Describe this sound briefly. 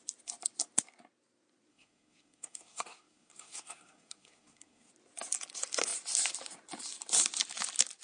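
Scissors snipping the plastic shrink-wrap on a blind box, a few sharp separate clicks.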